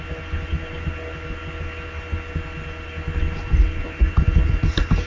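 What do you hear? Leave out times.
Steady electrical hum with a few fixed tones in it, from the recording setup.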